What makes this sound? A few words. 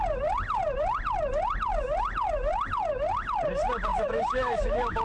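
siren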